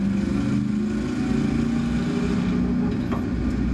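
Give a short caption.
Race-prepared Chevrolet Camaro's V8 engine heard from inside the stripped cockpit, running hard under racing load, its pitch climbing and dropping repeatedly with throttle and gear changes.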